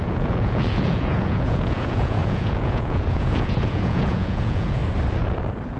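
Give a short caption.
Wind buffeting an action camera's microphone during a fast downhill mountain-bike descent, mixed with the bike's tyres on the dirt trail and occasional knocks from the bike over bumps.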